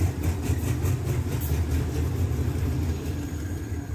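Diesel locomotive's engine running loud and low as it rolls slowly past. A rapid ticking of about four to five a second stops about two seconds in, and the rumble eases a little as the carriages follow.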